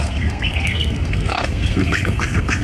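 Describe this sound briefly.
Macaws giving short, harsh grunting squawks.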